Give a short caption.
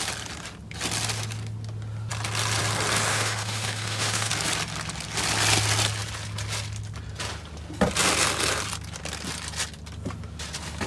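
Plastic air-cushion packing crinkling and rustling as it is pulled out of a cardboard box, in repeated handfuls with short pauses between, over a low steady hum.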